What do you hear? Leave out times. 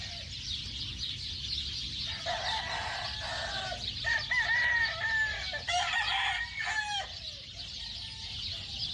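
Chickens clucking, with a rooster crowing several times.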